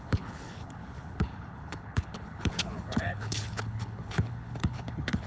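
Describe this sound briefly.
A Wilson basketball bouncing on a concrete court.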